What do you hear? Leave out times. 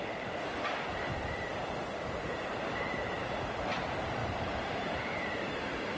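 Hurricane-force wind blowing steadily, with a thin whistle that wavers in pitch, the sound of wind through wires and structures.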